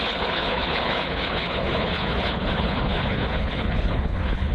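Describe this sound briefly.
Avro Vulcan B2's four Bristol Olympus turbojets running as the bomber banks away overhead: a continuous jet roar.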